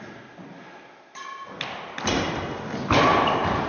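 Badminton rally: rackets strike the shuttlecock back and forth in several sharp hits roughly a second apart, starting about a second in. Each hit echoes in the large hall.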